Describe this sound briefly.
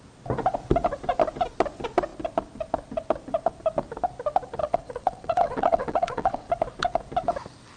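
Plastic dental floss dispenser handled, with a scatter of sharp clicks and taps.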